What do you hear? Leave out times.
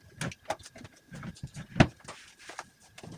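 Housework noises: slippers scuffing on a tiled floor, a cloth swishing over a wooden bed frame, and scattered light knocks against the furniture.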